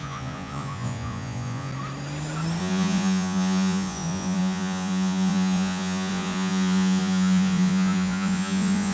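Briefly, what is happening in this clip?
Diesel truck doing a burnout: the engine is held at high revs at a near-steady pitch over the hiss of spinning tyres.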